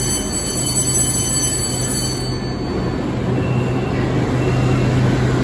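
Beijing Subway Line 5 train standing at the platform with a steady low hum, overlaid by thin high-pitched tones that stop about two and a half seconds in, while its doors and the platform screen doors close.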